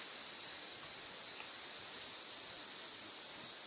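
Steady high-pitched insect chorus, an unbroken shrill drone.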